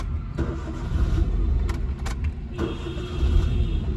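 Maruti Alto K10's three-cylinder engine being started, with a low steady rumble, sharp clicks, and a whirring starter motor in the second half. The starter is freewheeling, not engaging properly, and will need repair.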